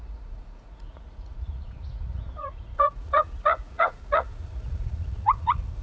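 Wild turkey gobbler gobbling once: a rapid burst of about six notes lasting under two seconds, followed about a second later by two short rising notes.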